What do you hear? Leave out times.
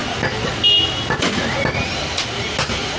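Heavy meat cleaver chopping a mutton shoulder on a wooden log chopping block.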